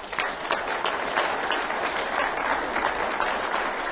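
Audience applauding steadily: many people clapping at once.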